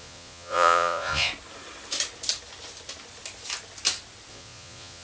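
A woman's breathy, voiced sigh about half a second in, then a soft low thump and several light clicks of something small being handled.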